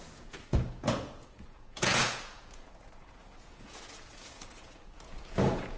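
A hard-shell briefcase being handled on a table: a few separate knocks and clunks, the loudest about two seconds in, and another sharp knock a little before the end.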